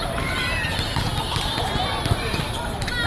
National Taiwan University, Taipei City - Next to the volleyball court
Next to the volleyball court
Da’an District, Taipei City, Taiwan, 25 July